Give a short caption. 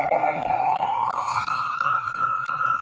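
A siren wailing.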